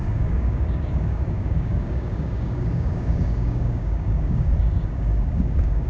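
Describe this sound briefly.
Steady low road and engine rumble of a car driving, heard inside the cabin.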